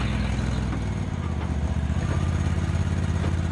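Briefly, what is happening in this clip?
Argo Conquest XTi 8x8 amphibious vehicle's engine running as the machine is driven.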